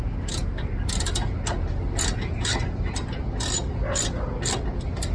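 Sharp, irregular mechanical clicks from hand tools at work, roughly two a second, as a small metal wiring plate is fastened in place.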